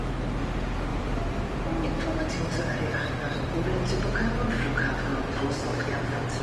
klein holland - Gleiss Fünf
Zoom H6 XY 90° mic.
4 april 2018, 13h32
Nordrhein-Westfalen, Deutschland, 4 April, ~14:00